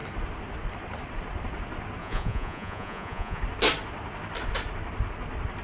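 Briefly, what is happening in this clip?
Fingers tapping and scratching on a cardboard shipping box, picking at its packing tape: scattered light taps and scrapes.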